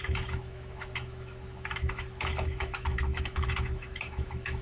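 Computer keyboard being typed on in quick, irregular runs of keystrokes, with a short pause about a second in. A faint steady hum lies underneath.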